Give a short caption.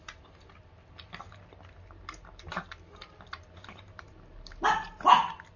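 A Dansung-gae puppy eating mushy food from a stainless steel bowl: scattered wet chewing, lapping and smacking clicks.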